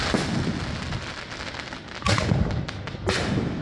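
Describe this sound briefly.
Aerial fireworks bursting overhead.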